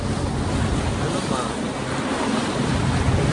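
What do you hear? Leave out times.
A small open motorboat under way: its motor hums steadily beneath the rush of water along the hull and wind buffeting the microphone.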